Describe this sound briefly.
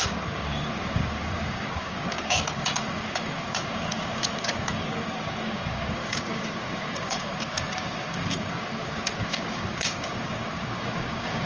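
AA batteries being fitted into a plastic RC car remote's battery compartment and the compartment closed: an irregular scatter of small plastic and metal clicks and knocks.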